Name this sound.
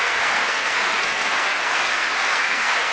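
audience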